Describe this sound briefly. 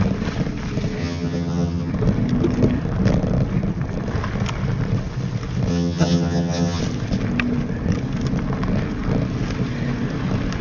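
Lectric XPeak electric fat-tire bike riding on a dirt trail: tyre rumble with wind buffeting the microphone, growing louder as the speed builds.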